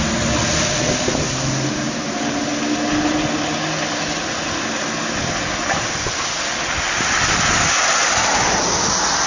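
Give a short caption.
New Orleans Perley Thomas streetcar rolling along flooded track, its wheels plowing through standing water with a steady rushing wash.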